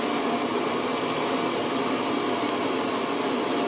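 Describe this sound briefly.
Steady rushing roar of large aluminium biryani pots cooking over high heat, the rice water at a rolling boil.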